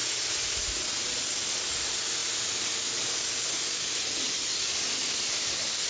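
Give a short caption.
Compressed-air gravity-feed paint spray gun hissing steadily while spraying a light ground coat.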